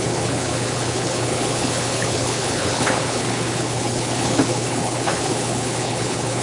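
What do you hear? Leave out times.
Breaded chicken cutlets frying in a skillet, a steady sizzle with a low hum underneath and a few light knocks as pieces are handled.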